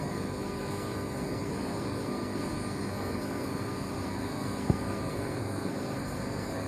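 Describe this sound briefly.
Aquarium air pump running with a steady electric hum, feeding an air stone in the tank.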